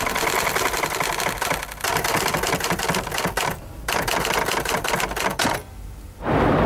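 Typewriter keys clattering in fast runs with short pauses, stopping about five and a half seconds in. Near the end a steady even background noise starts.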